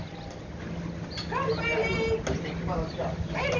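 Indistinct voices of people talking, loudest in the second half, over a steady low hum and a low rumble.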